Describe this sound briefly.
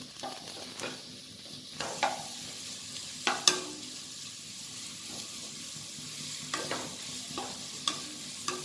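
Chopped shallots sizzling in sesame oil in a kadai with a steady hiss, stirred with a wooden spatula that knocks and scrapes against the pan at irregular intervals. The onions are being sautéed until their raw smell is gone.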